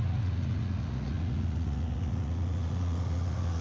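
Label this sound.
vehicle engine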